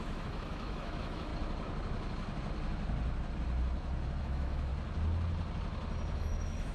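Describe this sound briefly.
Street traffic: motor vehicle engines running and passing.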